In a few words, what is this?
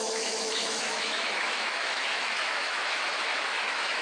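applause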